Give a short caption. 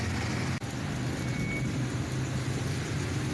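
Steady rain falling, with road traffic running on a wet street.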